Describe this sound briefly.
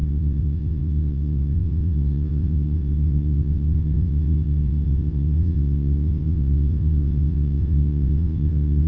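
Steady low rumble of a Boeing 777-200's engines and rushing air, heard from inside the cabin as the jet climbs out after takeoff.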